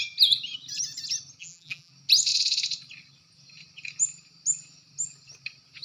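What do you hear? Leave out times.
Cinereous tits (gelatik batu) calling: many short, high chirps and quick trills coming in bursts.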